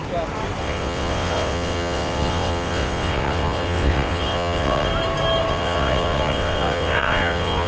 Mews Rd, Fremantle WA, Australia - Freight Train Passing Ferris Wheel on the Esplanade
Another recording of the freight train rolling through Fremantle. No sprinklers on the tracks in this section. Recorded with a Zoom H2n with ATH-M40X headphones.